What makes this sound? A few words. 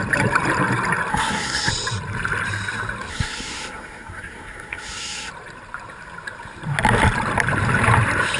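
bubbles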